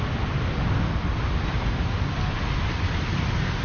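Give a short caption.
Steady, loud low rumble and hiss of outdoor background noise, with a few faint light ticks.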